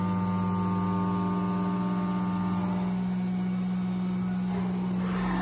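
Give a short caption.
Haas CNC vertical milling machine running under flood coolant with a steady hum.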